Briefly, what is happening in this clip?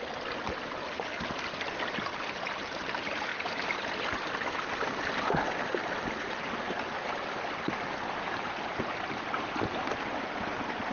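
Mountain stream flowing steadily, with a few short knocks scattered through.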